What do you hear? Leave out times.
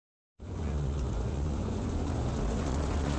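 Land Rover engine running loud in the cab while driving over a rutted off-road track, its pitch rising and falling as the throttle changes. There are a few sharp knocks along the way.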